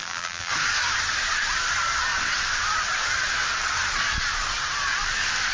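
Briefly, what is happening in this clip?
Busy wave pool heard from right at the water's surface, muffled as through a waterproof camera housing: a steady wash of water with many faint, overlapping distant shouts and cries from swimmers.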